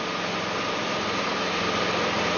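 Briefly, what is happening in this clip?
Idling engine and the hiss of a water-electrolysis (HHO) hydrogen generator fizzing with gas bubbles, a steady noise that grows slightly louder, with a thin steady whine over it.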